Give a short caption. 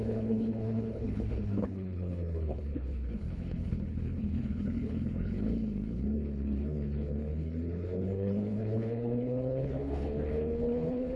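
BMW S1000RR inline-four engine. Its note falls as the bike slows to squeeze between stopped cars.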